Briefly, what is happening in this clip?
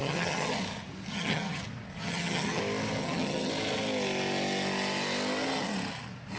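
Mega mud truck's rear-mounted engine revving hard in repeated blips.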